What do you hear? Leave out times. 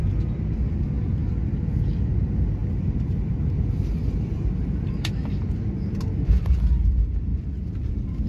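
Airliner cabin noise during landing, a Boeing 737 heard from a window seat by the engine.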